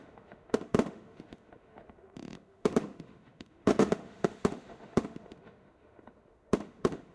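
Evolution Fireworks Kiloknaller 2 firework battery firing: an irregular run of sharp bangs as its shots launch and burst overhead, coming in clusters and thickest about three and a half to four and a half seconds in, with two lone bangs near the end.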